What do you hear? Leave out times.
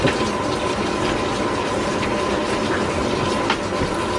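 Washing machine filling with water: a steady rush of water with a faint steady tone.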